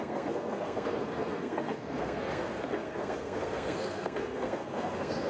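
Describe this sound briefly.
Freight cars (boxcars, lumber-loaded centerbeam flatcars and covered hoppers) rolling past at close range: a loud, steady rumble and clatter of steel wheels on the rails.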